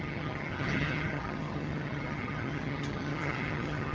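Jet airliner engines running: a steady rumble of engine noise with a brief louder swell about a second in.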